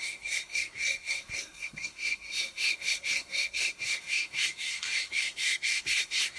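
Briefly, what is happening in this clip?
Hands rubbing fast back and forth over a paper napkin laid on a glass bottle, pressing the napkin flat.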